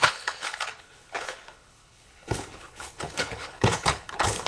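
Blister-packed Hot Wheels die-cast cars being handled, lifted from the shipping case and set down. It is an irregular run of light plastic-and-card clacks and knocks, the loudest a little before four seconds in.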